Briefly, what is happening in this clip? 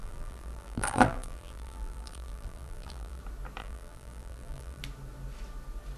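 Small clicks and knocks of lockpicking pin trays and tweezers being handled on a wooden table.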